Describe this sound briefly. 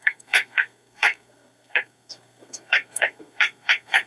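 Stylus tapping and clicking against a tablet screen while writing by hand.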